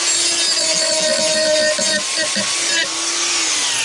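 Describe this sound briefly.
Handheld electric grinder with a sanding disc grinding the painted surface of a carved wooden sign, a steady high hiss over the motor's whine.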